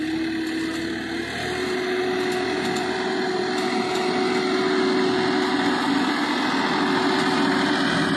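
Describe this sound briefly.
Swaraj 969 FE tractor engine running steadily at about 1300 RPM in first gear while pulling a laser land leveller.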